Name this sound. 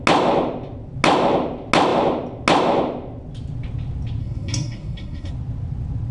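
pistol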